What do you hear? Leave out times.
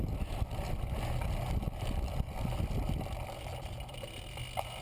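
Steady wind buffeting and tyre rumble from a cyclocross bike being ridden over grass and dirt, picked up by a camera mounted on the handlebars.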